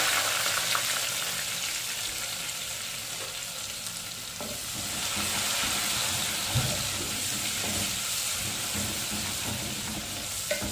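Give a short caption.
Sliced onions sizzling as they fry in hot oil in an aluminium pot, stirred with a wooden spoon.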